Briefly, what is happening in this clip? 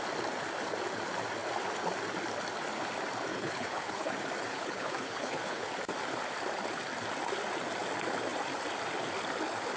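Small mountain creek spilling over a low V-weir into a plunge pool.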